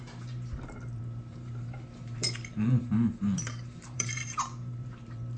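Forks clinking and scraping on plates, with a few sharp clicks of tableware, as two people eat. A brief hummed 'mm' from a voice near the middle, over a steady low hum.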